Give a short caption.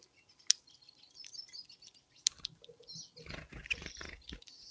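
Small finches at a seed feeder right by the camera microphone: scattered short chirps.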